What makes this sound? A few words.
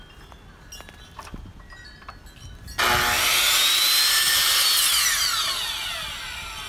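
miter saw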